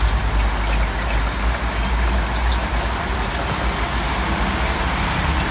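Low steady background rumble with a faint even hiss, with no distinct events.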